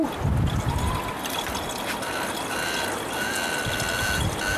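Antifreeze coolant poured steadily from a plastic pitcher into a truck's plastic coolant overflow tank, a continuous trickling pour while the cooling system is refilled.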